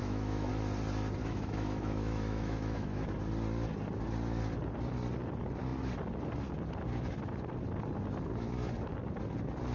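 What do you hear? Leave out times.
KTM 390 Adventure's single-cylinder engine running under way, its pitch rising and falling with the throttle.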